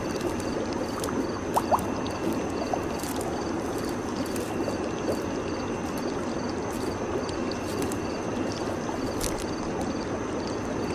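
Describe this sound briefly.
Night ambience of gently running water, with insects chirping in a high, repeating pattern. A couple of single water drips plink.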